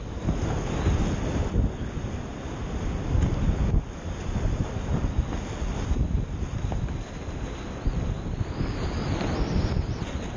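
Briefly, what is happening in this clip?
Whitewater rapids rushing and splashing close around a kayak, heard on an action camera's microphone with water and wind buffeting it.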